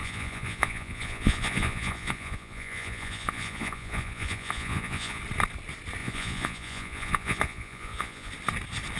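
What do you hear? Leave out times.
Giant Trance 1 full-suspension mountain bike ridden over a bumpy grass and dirt trail: a steady rumble of tyres and wind with frequent knocks and rattles as the bike hits bumps.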